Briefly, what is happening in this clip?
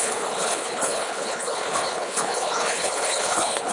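Many small clicks and rustles of a tree saddle's tether rope and climbing gear being handled against the tree trunk.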